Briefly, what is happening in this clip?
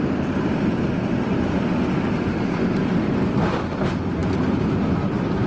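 Boeing 787 cabin noise during the landing rollout: a steady, loud rumble of the engines, air and wheels on the runway.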